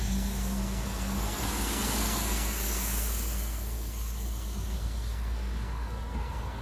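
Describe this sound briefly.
Road noise heard inside a moving car: a steady low rumble of engine, tyres and wind.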